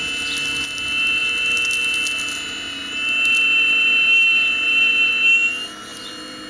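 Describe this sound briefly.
Radio-controlled scale model Hitachi Zaxis 870 excavator's motors and hydraulics whining as the arm and bucket dig.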